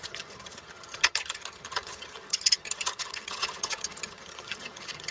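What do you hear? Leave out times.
New motorcycle roller drive chain being handled, laid over the sprockets and pulled taut, its links clicking and rattling irregularly.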